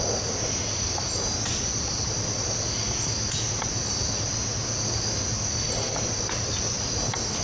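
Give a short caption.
A steady, high-pitched insect chorus trilling without a break.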